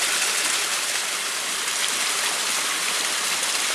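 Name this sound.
waterfall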